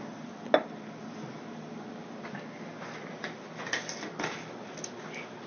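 Dishes being handled on a wooden table: one sharp knock about half a second in, then a scatter of light clinks and taps a few seconds later.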